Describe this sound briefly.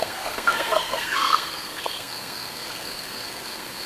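Steady, fast-pulsing high insect chirr, with a distant wild junglefowl crowing now and then.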